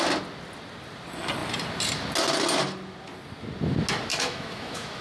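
Sharp metal clicks and knocks, with a louder rattling scrape about two and a half seconds in, as a truck cab shock absorber is worked into its upper mount with a steel bar.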